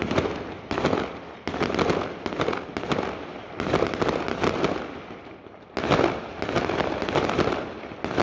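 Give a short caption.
Daytime fireworks going off in rapid, near-continuous volleys of sharp bangs and crackles.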